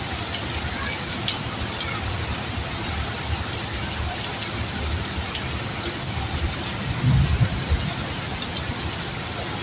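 Steady rain falling on trees and foliage: an even hiss with faint scattered drop ticks. A brief low rumble comes about three-quarters of the way through.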